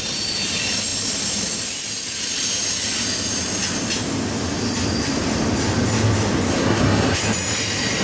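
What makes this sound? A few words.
freight train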